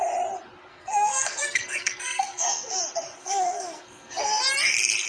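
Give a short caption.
Baby laughing in bouts of short giggles.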